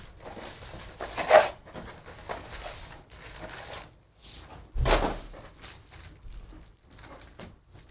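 Plastic shrink wrap crinkling and a cardboard trading-card box being torn open, then foil card packs rustling as they are handled and stacked. Two louder bursts of tearing and rustling come about one and a half seconds in and at about five seconds.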